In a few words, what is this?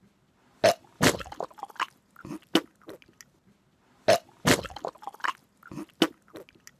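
snoring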